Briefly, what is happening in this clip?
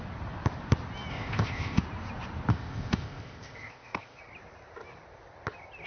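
Basketball dribbled on an outdoor hard court.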